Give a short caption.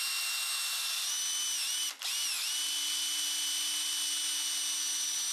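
Power drill with a small pilot bit drilling into a spot weld in sheet steel, to centre the weld for the larger bit.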